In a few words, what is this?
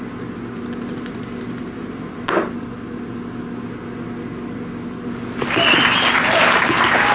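blender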